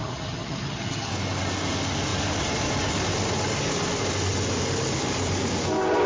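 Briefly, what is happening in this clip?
Norfolk Southern diesel freight train approaching and passing, with a steady rumble of engines and wheels on rail.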